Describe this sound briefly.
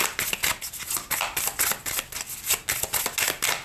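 A deck of cards shuffled by hand: a steady run of quick, light clicks as the cards slide and flick against each other.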